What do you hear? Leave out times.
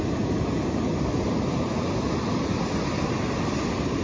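Ocean surf breaking and washing up a sandy beach: a steady rushing wash of waves.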